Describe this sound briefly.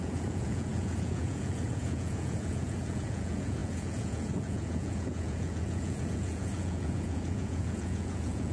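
Excursion boat's engine running steadily under way, a loud, even low drone.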